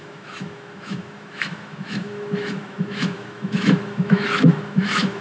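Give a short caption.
A cotton bud and fingertips rubbing and pressing over the keypad of a SwissMicros DM42 calculator, smoothing down an adhesive C47 bezel overlay so its edges don't lift: a run of short, irregular rubbing strokes and soft taps on plastic.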